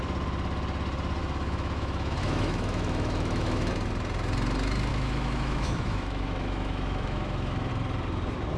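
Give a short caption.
An engine idling steadily, its low note shifting a few times.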